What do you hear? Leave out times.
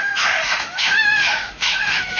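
Two red foxes sparring upright, jaws wide, screaming and gekkering at each other: a continuous, high, wavering chatter of calls without a break.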